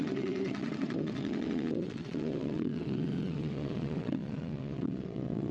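Motorcycle engines running close by, their pitch rising and falling as they are revved.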